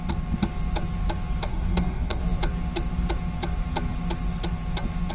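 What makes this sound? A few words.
ticking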